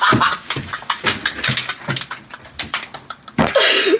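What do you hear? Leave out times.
Plastic water bottles being handled, with quick crinkling clicks and taps as they are gripped and knocked on a table.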